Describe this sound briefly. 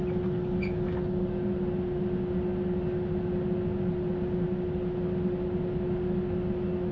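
Steady mechanical hum with a constant low tone, heard inside a stopped passenger rail car.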